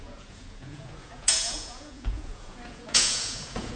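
Steel training swords clashing twice, about a second and a half apart, each a sharp strike that rings on briefly, with a dull thud between them.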